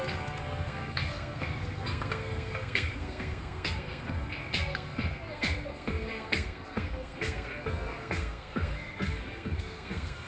新崛江商圈, Kaohsiung City - Shopping district
Walking through the shopping district